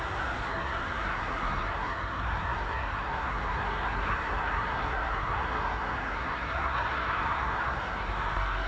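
Steady rushing noise with a low rumble underneath, even throughout, with no distinct bird calls.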